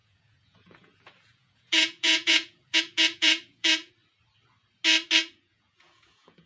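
Battery-powered homemade fish shocker buzzing in short bursts as it is switched on and off, nine times in groups of three, four and two. It is a loud, steady-pitched, horn-like buzz, a sign that the repaired unit is working again.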